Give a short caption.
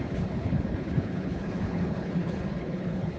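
Steady low mechanical hum and rumble inside the enclosed Sky Cabin tower ride, with a few faint clicks.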